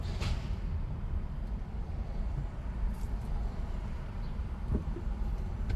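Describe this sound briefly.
Car driving, heard from inside the cabin.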